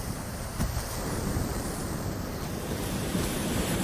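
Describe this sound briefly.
Whitewater rapids rushing and churning around a kayak, heard close up from inside the rapid as a steady, loud wash of water.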